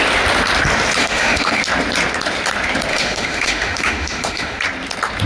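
Audience applause dying away: a dense patter at first that thins out into scattered single claps.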